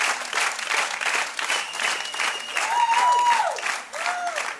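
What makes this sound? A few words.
applause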